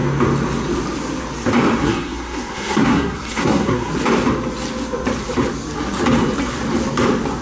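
A spoon stirring thick shredded-chicken and flour filling in a metal pot, knocking and scraping against the pot's side at irregular intervals of about a second.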